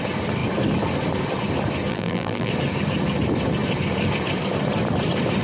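Jamalpur–Malda Town Intercity Express running at speed, heard from aboard: a steady rumble and rattle of the coaches with irregular clicks of the wheels over the rails.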